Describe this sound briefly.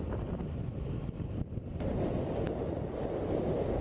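Wind buffeting the camera's microphone in paraglider flight.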